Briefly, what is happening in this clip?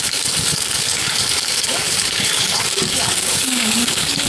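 Large green chillies sizzling steadily in hot oil in a kadhai, salted and stirred with a steel spatula.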